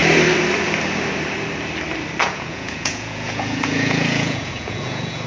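A motor vehicle engine droning, swelling twice, with three sharp knocks in the middle.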